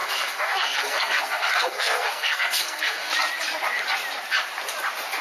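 A flock of chukar partridges calling: many short chirps and clucks overlapping, with one longer, steady high call near the end.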